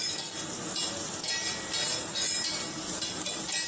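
A metal spatula scraping and chopping egg-and-chicken bhurji on a flat griddle (tawa), with sharp clacks about once a second over a steady sizzle of frying.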